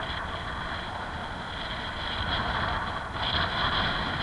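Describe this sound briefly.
Bicycle coasting fast downhill on an asphalt lane: steady tyre and drivetrain whir with wind rushing over the camera microphone.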